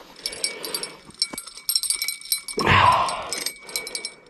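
Light metallic clicking and jingling of ice-fishing gear being handled, a rod and spinning reel, as scattered high ticks and brief ringing, with one louder burst of noise about three seconds in.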